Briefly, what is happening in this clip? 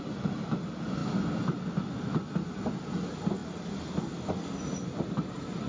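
Steam-hauled train of vintage carriages rolling past, wheels clattering over the rail joints with some steam hiss.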